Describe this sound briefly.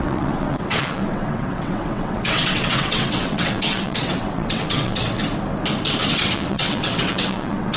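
Typing on a slim external computer keyboard.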